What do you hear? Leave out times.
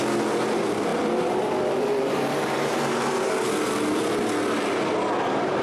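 A pack of stock cars racing, several engines running at once, steady and loud, their notes rising and falling in pitch as the cars work through the turns and straights.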